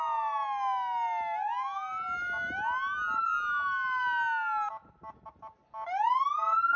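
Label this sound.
police siren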